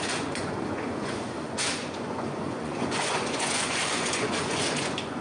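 Handling noises: a few short knocks and rustles, with a clear knock about one and a half seconds in, over a steady faint hiss.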